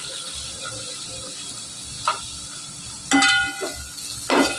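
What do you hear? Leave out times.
Oil sizzling in an aluminium pot as chopped fresh coriander hits the hot fried onion and garlic.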